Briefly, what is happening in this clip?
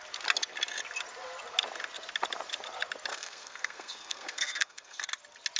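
Irregular clattering knocks and clinks as plywood panels and metal bar clamps are handled while a divider is fitted into a plywood cabinet.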